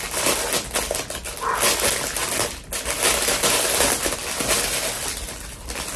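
Packaging crinkling and rustling in bursts as a package is handled and opened.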